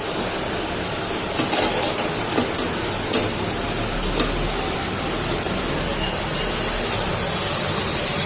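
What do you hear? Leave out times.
Batter-coated stuffed pointed gourds (potol pakoras) frying in hot oil in a kadai.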